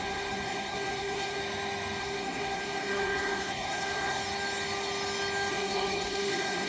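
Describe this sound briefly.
Electric spindle motor of a home-built CNC router spinning up.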